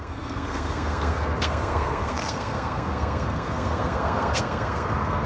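A road vehicle running nearby: a steady low rumble that swells in about half a second in and holds.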